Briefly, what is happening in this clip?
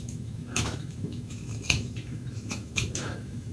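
Carving knife slicing small cuts into basswood.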